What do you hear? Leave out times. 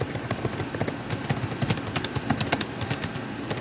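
Computer keyboard being typed on: a continuous run of quick, uneven key clicks as a sentence is typed out.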